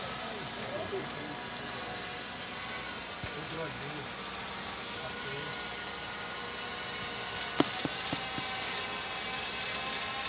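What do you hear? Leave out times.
Small multirotor drone hovering overhead, its propellers giving several steady whining tones that grow slightly louder.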